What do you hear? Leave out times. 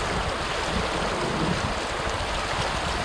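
Shallow mountain river rushing steadily over rocks.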